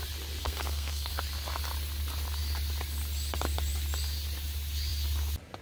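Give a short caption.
Rain falling on a camping tent and tarp: scattered drops tap and patter irregularly over a soft hiss of rain.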